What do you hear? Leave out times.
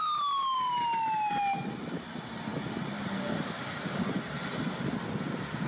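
Fire engine siren: one wail that rises.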